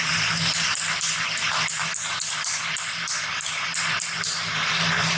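Pen drawing a line on fabric along a clear plastic ruler: scratching with a string of sharp little ticks, then the plastic ruler sliding and lifting off the fabric near the end.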